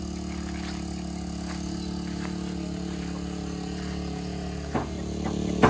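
A steady low hum made of several held tones, with a few sharp knocks near the end.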